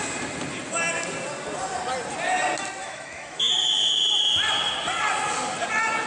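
A single whistle blast, one steady high note about a second long, starting nearly three and a half seconds in, over voices in the background.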